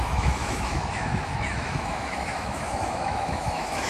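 Crows cawing faintly in the distance a few times in the middle, over a low, steady rumble.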